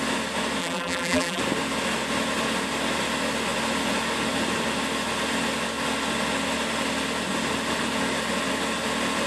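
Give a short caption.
Claas combine harvester running steadily while unloading shelled maize through its unloading auger. A constant, even machine noise with a steady low hum that does not change.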